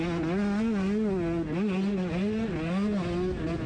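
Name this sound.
dirt bike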